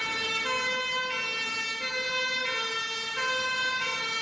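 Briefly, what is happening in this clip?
Two-tone siren of a fire engine on an emergency run, stepping back and forth between a high and a low note.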